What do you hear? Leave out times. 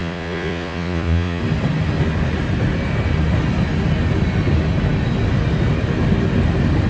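Freight train of covered hopper cars rolling past.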